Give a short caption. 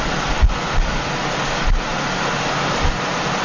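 Steady rushing noise on a body-worn microphone, with irregular low thumps as it is jostled.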